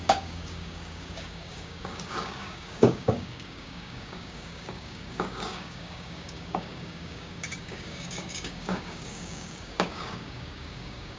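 Kitchen knife slicing grilled meat on a bamboo cutting board while metal tongs hold it, the blade and tongs knocking and clicking on the wood now and then, loudest as two quick knocks about three seconds in.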